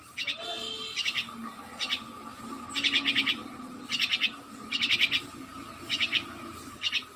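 A bird calling in short bursts of rapid, high chirps, about one burst a second, over a faint steady high tone.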